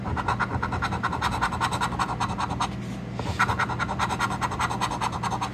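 A coin scratching the coating off a paper scratch-off lottery ticket in rapid back-and-forth strokes, in two spells with a short pause about halfway.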